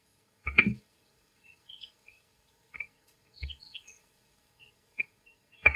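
Wooden rolling pin working dough on a floured stone countertop: a handful of soft knocks and bumps as it is pushed back and forth, the loudest about half a second in and again about five and a half seconds in, with faint short high chirps between them.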